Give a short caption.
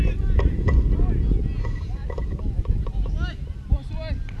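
Wind buffeting the microphone as a steady low rumble, with faint, indistinct shouts and talk from players across the field.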